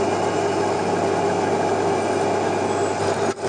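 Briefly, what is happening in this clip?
Drill press running, its bit drilling into an aluminium plate: a steady motor hum with the bit's cutting noise.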